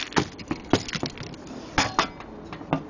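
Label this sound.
chain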